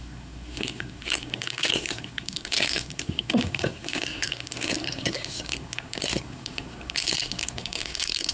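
Plastic snack wrapper crinkling and crackling as it is handled and torn, in irregular bursts that start about half a second in and are busiest near the end. There is one short squeak about three and a half seconds in.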